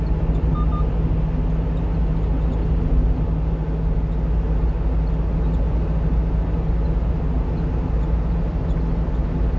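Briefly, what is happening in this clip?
Steady engine and road drone inside a moving 1-ton box truck's cab at highway speed, with a low hum throughout.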